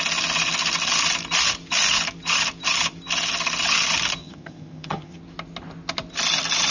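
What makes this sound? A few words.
cordless ratchet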